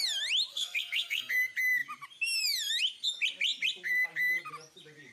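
Oriental magpie-robin (kacer) singing loudly in two similar phrases, each opening with a whistle that swoops down and back up, then quick rattled notes and level whistled notes.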